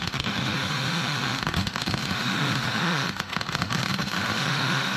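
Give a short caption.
Electric arc welder crackling and hissing as a weld is run on the Jeep's Dana 30 front differential housing.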